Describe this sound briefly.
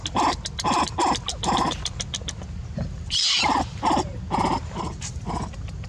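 Young macaques calling.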